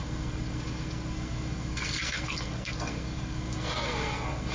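Water splashing and dripping as a small fish is lifted out of an ice fishing hole, with a cluster of sharp clicks about halfway through and more wet noise near the end, over a steady low hum.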